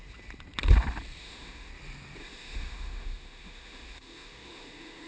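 Wind buffeting an action camera's microphone over water rushing and spraying under a wakeboard, with a thump as the board meets a ramp and a louder thump about a second in. The noise drops off abruptly a little after four seconds in.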